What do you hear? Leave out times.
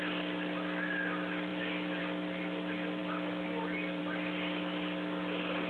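Steady low electrical hum holding several even tones, with faint scattered rustles and small clicks from fingers handling a small brass cartridge.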